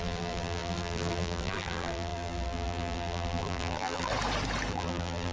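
Water splashing twice in short bursts, the louder about four seconds in, over a faint steady tone that stops just before it.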